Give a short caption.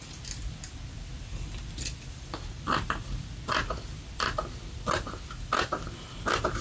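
Scissors snipping through a fine mesh tube.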